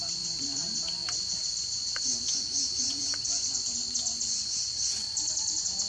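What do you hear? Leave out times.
Chorus of insects: a steady high drone with a fast-pulsing buzz above it that swells several times.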